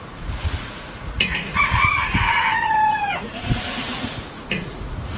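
A drawn-out crowing call from a fowl, one call of about two seconds that drops in pitch at its end. Two short bursts of high rustling follow.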